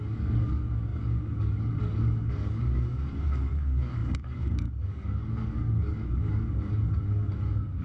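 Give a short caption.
Suzuki Samurai's engine running at low revs while crawling off-road, the pitch rising and falling with the throttle, with scattered knocks and rattles from the body and suspension over the bumps.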